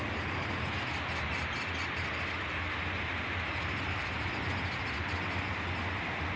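Moving escalator running: a steady mechanical hum with an even hiss over it.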